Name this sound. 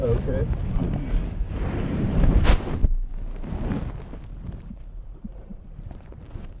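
microphone handling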